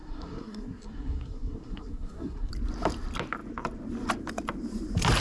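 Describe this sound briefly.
Large pike thrashing at the surface beside a kayak as it is landed by hand.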